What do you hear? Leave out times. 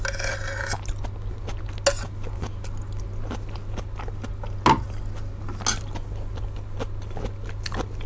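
Cutlery clinking and scraping against a plate while eating, a scattering of short sharp clicks, with a steady low electrical hum underneath.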